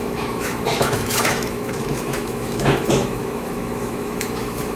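Plastic Ultraman action figure being handled and posed: a few brief rustles and clicks, about a second in and again about three seconds in, then soft handling noise.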